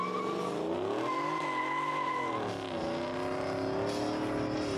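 A performance car's engine revving hard with its tires squealing. The engine pitch dips and climbs back, drops sharply about three seconds in, then climbs steadily, while the squeal runs through the first half.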